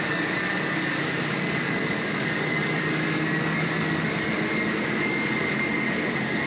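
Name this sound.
machine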